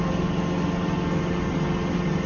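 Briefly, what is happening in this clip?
Kubota tractor's engine running steadily under load while pulling a rotary cutter through pasture grass, heard from inside the cab.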